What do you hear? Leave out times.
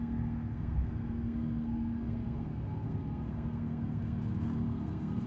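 Rolls-Royce Trent XWB engines of an Airbus A350-900 at takeoff thrust, heard inside the cabin over the wing: a loud, steady drone with a constant hum over the rumble of the takeoff roll.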